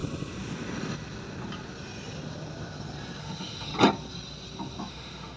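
Matador Shantui excavator's engine running steadily under digging load while its bucket works wet soil. A single sharp knock about three and a half seconds in is the loudest sound, with a couple of smaller knocks near the end.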